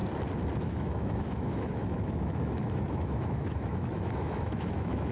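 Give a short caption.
Steady, loud wind rumble buffeting the microphone of a moving vehicle, with road and vehicle noise mixed in.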